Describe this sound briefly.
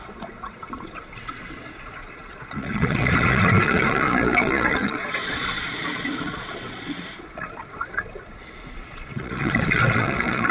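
Scuba divers' exhaled air bubbles gurgling and rushing past the underwater camera housing, in bursts every few breaths with quieter spells between.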